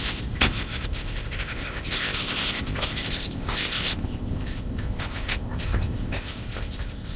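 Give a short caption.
A hand-held pad rubbed over a small finished wooden board in short scraping strokes, with a few light wooden knocks as pieces are handled and set down.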